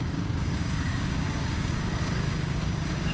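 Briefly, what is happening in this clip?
Street traffic outside a busy market: a steady low rumble of passing vehicles and motorbikes.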